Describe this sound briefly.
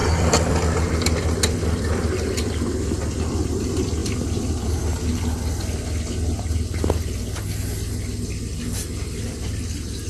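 G-scale garden railway train rolling past on brass track.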